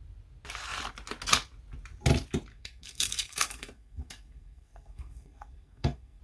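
Plastic packaging rustling and crinkling in several bursts as a replacement iPhone XS Max housing is unpacked, then a few light clicks and one sharp knock about six seconds in as the metal housing is handled.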